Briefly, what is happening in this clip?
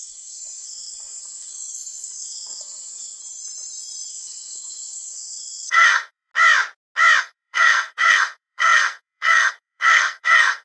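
Crickets chirring steadily and high-pitched.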